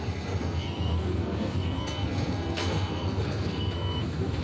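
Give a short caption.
Inside a city bus standing at a stop.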